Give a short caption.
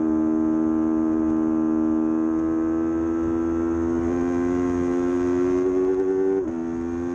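300-class race motorcycle engine running hard at high revs under full throttle, heard from a camera mounted on the bike.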